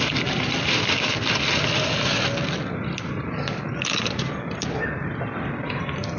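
Handling noise: a plastic bag crinkling as a hand rummages through pieces of cut wood, followed by scattered sharp clicks and a louder knock about three and a half seconds in.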